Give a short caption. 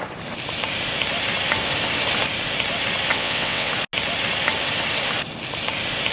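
Diced onion frying in olive oil in a pot, a quiet hiss with small crackles.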